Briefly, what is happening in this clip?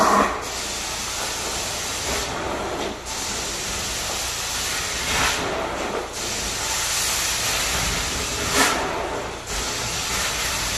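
Rug-cleaning wand working over a rug, a steady spraying and suction hiss.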